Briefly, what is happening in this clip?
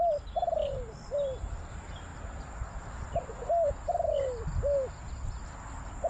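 Spotted dove cooing.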